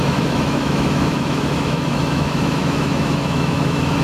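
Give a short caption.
Small ultralight aircraft engine and propeller droning steadily at constant power in low, slow flight.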